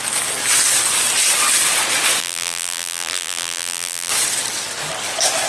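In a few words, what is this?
plastic bag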